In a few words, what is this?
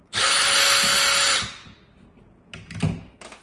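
cordless drill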